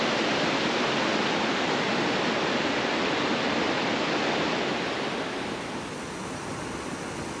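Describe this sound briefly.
Creek water rushing and splashing over rocks and small cascades of a waterfall.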